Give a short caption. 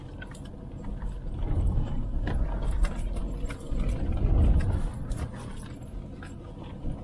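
A car driving slowly over a rough, rutted dirt and gravel track, heard from inside the cabin: a steady rumble of engine and tyres that swells and eases, with many small rattles and clicks from the jolting cabin.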